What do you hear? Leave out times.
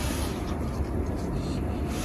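Steady low background rumble with no distinct sounds.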